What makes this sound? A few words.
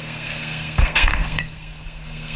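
boat engine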